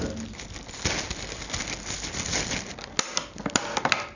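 Thin plastic carrier bags rustling and crinkling as a takeout order is unpacked, with a sharp knock right at the start as a drinks can is set down on the metal tabletop. The clear plastic clamshell food box crackles and clicks as it is pulled from the bag, in a run of sharp clicks after about three seconds.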